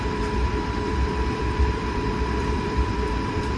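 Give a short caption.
Steady cabin noise of an Airbus A220-100 on the ground after landing.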